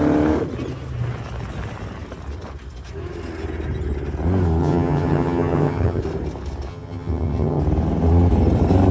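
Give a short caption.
Dune buggy's Suzuki motorcycle inline-four engine accelerating hard, its pitch rising steeply several times.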